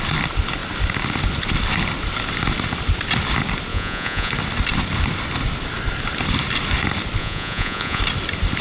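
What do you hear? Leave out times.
Skis sliding over groomed snow, a steady hiss broken by short scrapes at irregular intervals as the edges bite, with low wind rumble on the GoPro's microphone.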